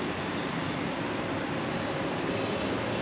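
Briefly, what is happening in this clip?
Road traffic passing steadily, with several short car-horn toots.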